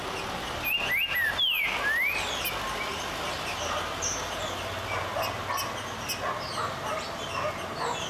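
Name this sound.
saltator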